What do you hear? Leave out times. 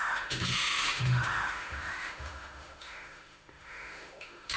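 Metal spoon scraping and clinking against a metal bowl while marinated chicken is scooped by hand into an aluminium pressure cooker.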